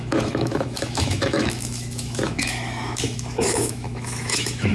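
Cooked Dungeness crab shells clicking and crackling as the legs are picked out of the tray and broken apart by hand, with wet sucking and chewing of the crab meat. A brief voice sound comes about three and a half seconds in.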